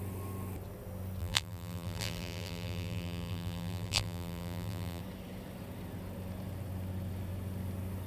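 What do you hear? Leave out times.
Steady low drone of construction machinery running and idling, with three sharp clicks.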